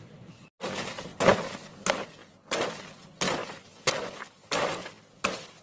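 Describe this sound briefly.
Footsteps crunching through dry leaf litter and twigs, a regular run of crackling steps at walking pace, in two stretches.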